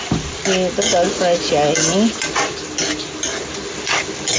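Food sizzling in a frying pan while it is stirred, with irregular sharp scrapes and clicks of the utensil against the pan.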